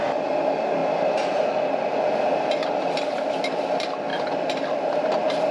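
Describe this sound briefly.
Gas wok burner running with a steady rushing noise while a metal ladle stirs and scrapes in an iron wok, clinking against it.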